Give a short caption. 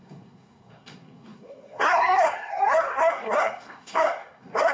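Huskies barking and making high, wavering calls in an excited greeting.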